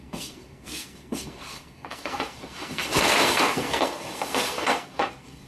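Bedroom curtains being pulled open by hand: a few soft fabric swishes, then a louder sweep of the curtains sliding apart about three seconds in, more swishing after it, and a short click near the end.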